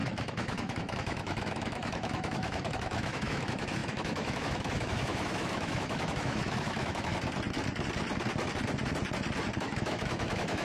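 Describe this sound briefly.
Celebratory gunfire: many guns fired into the air at once in a continuous, overlapping barrage of shots.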